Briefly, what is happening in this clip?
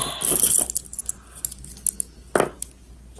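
Metal costume jewelry jingling and clinking as pieces are handled and dropped onto a sorting pile.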